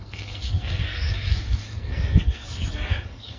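Outdoor ambience picked up on a phone while walking: an irregular low rumble, strongest in the middle, with faint high chirps over it.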